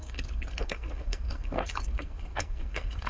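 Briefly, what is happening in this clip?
Close-up eating sounds of soft, wet food taken from a broth: many short lip smacks and chewing clicks.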